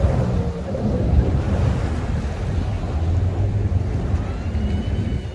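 Wind buffeting the microphone over choppy lake water, with a steady low rumble.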